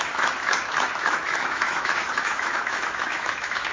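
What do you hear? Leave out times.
Steady applause from many people clapping together.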